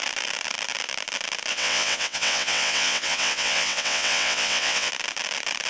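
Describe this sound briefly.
WD3012 Diamond Rain fireworks fountain burning with a steady rushing hiss.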